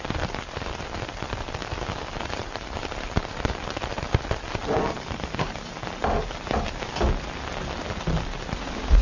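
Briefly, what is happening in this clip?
Steady rain falling.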